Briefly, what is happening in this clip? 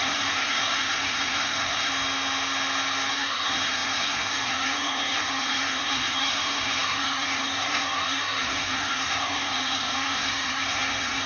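Handheld hot air gun (heat gun) running steadily: a constant motor hum with a rush of blown air.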